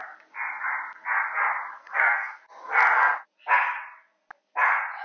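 A dog barking repeatedly, about seven barks roughly a second apart, with one short click near the end.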